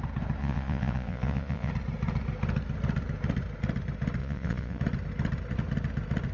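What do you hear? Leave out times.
Harley-Davidson Milwaukee-Eight V-twin engine of a Street Glide running steadily.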